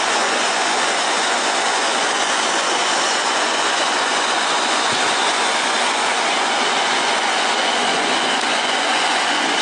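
Steady, unchanging engine noise from fire engines running.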